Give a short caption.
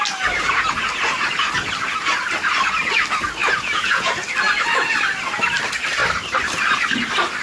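A flock of broiler chickens cheeping and clucking together, dense and continuous, from birds the keeper says are ill with a throat and breathing problem.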